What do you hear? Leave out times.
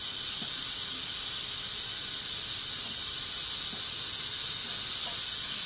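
Eastern diamondback rattlesnake rattling its tail: a loud, steady, high dry buzz that goes on without a break.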